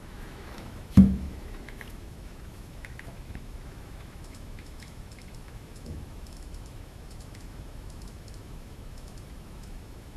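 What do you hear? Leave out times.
Small, faint clicks of a BlackBerry Bold's keys and trackball being pressed while navigating menus, coming in quick clusters.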